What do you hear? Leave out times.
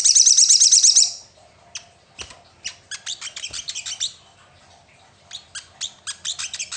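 Caged sunbird calling.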